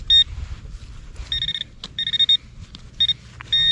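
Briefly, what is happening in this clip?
Handheld metal-detecting pinpointer beeping as its tip is probed through the loose dirt of a dig hole.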